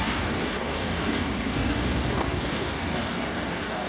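Street traffic: a car driving past close by, a steady low rumble of engine and tyres on the road, with the noise of a busy street behind it.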